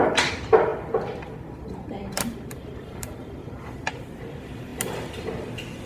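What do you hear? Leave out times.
Small magnetic balls clicking as they snap together and are set down on a wooden desk.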